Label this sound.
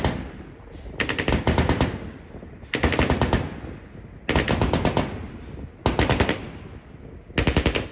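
machine gun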